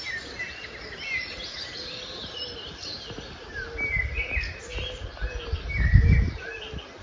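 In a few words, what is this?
birds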